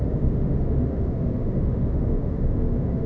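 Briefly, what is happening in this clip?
Renault Zoe electric car driving: a steady low road and tyre rumble.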